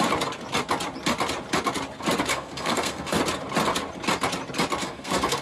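Mechanical power hammer pounding a heated plough blade, hammering out (sharpening) its edge. The blows come at an even pace of about two a second, each a sharp metallic strike with a short ring.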